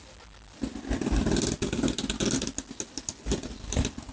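Green plastic fidget spinner whirring on its bearing on a wooden tabletop after being flicked, a rattling buzz that starts about a second in. Fingers knock against it with a few sharp clicks, two louder ones near the end.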